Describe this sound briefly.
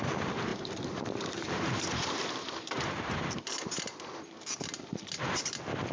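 Mountain bike rolling fast down a dirt singletrack: tyres running over packed dirt with an irregular clatter of knocks and rattles as the bike hits bumps and roots.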